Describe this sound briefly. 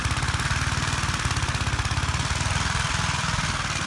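1959 Gravely Model L walk-behind tractor's single-cylinder engine running steadily under load, driving its snowblower attachment through deep snow, with a constant hiss of thrown snow over the engine.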